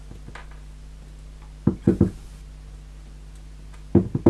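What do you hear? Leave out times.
Metal Medeco mortise cylinder being knocked and handled while its pins are taken out.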